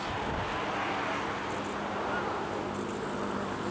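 Steady, even rushing outdoor noise with a low steady hum under it, and faint voices.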